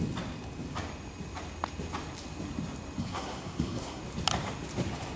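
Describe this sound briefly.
Horse trotting on soft sand arena footing.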